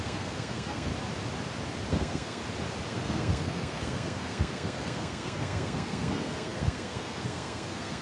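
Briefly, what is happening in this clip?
Steady hiss of background noise picked up by a low-quality camera microphone.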